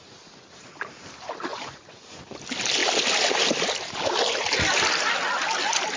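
Clothes being washed by hand in shallow water: a few small splashes and drips, then about two and a half seconds in, loud continuous splashing as a cloth is thrashed through the water.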